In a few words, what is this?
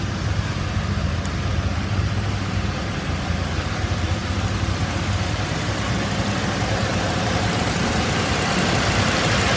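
truck engine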